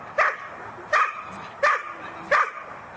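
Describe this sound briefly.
Belgian Malinois barking at a helper in a bite suit during protection training.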